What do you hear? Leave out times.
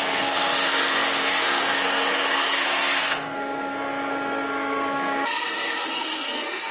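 Drum sander running, sanding a board on its conveyor belt.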